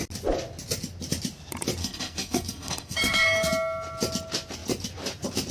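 Small hand stamp striking a stack of paper forms again and again, quick sharp thumps about three a second. About two and a half seconds in, a bell-like ringing tone sounds for about a second and a half, then fades.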